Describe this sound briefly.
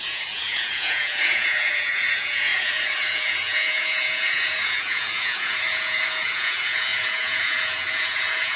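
Small electric air pump running steadily, blowing up an inflatable sleeping pad.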